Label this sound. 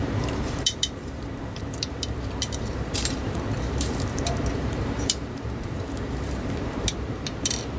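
plastic bag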